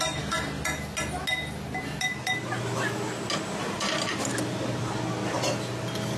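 A hammer striking a steel motorcycle front-fork tube, a quick series of about nine sharp, ringing metal blows, roughly three a second. After them come lighter, scattered metal clinks.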